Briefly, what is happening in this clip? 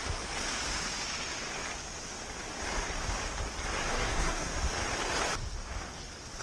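Wind rushing over a helmet-mounted camera's microphone while skiing downhill, with the hiss of edges scraping over packed snow.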